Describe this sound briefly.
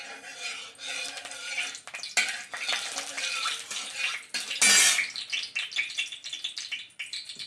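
A few light metal clinks.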